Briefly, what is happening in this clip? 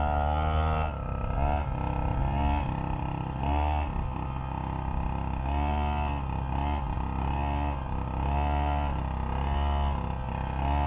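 Small two-stroke gas engine of a 1/5-scale RC monster truck revving up and down as it drives.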